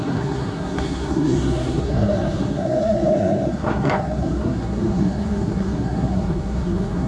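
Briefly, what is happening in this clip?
Komatsu PC200LC hydraulic excavator's diesel engine running steadily under load while it digs and swings.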